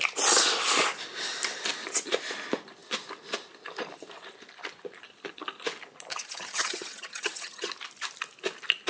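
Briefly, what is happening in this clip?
Close-miked chewing and crunching of Chapagetti black bean noodles and spicy kimchi: a steady run of small crackles and wet chewing.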